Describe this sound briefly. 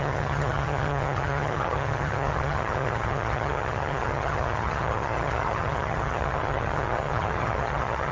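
Shallow river water flowing steadily over a stony bed.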